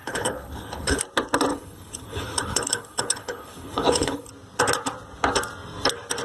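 Adjustable wrench clinking against the metal mounting nuts and studs of a single-lever kitchen faucet as the nuts are tightened: an irregular string of sharp metallic clicks and taps.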